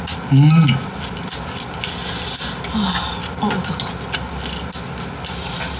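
A meal being eaten: scattered clicks and clinks of utensils and dishes. About half a second in comes a loud, short hummed voice sound that rises and falls, like a pleased "mm". Two faint brief murmurs follow around three seconds in.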